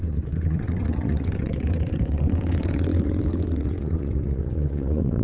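Dodge Challenger Scat Pack's 6.4-litre HEMI V8 running with a steady deep exhaust rumble. It swells briefly louder about five seconds in.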